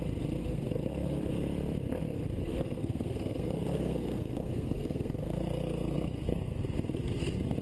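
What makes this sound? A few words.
dirt bike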